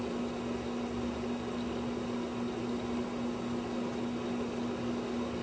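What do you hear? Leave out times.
A few light clicks, as of plastic letter magnets being set on a refrigerator door.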